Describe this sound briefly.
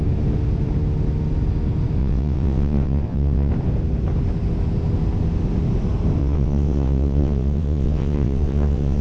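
Motorcycle engine running at a steady road speed, its pitch drifting gently up and down with the throttle, with wind buffeting the camera microphone.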